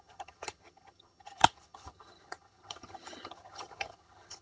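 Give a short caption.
Thin cardboard gift box being worked open by hand, its folded end tabs pulled apart: scattered sharp clicks and snaps of the card.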